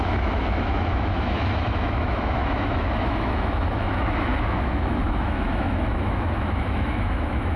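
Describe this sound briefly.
Boeing 747-400F jet engines at take-off thrust.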